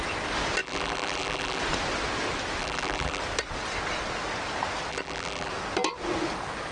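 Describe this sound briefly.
Heavy chopper knife striking through goat meat and bone into a wooden chopping block.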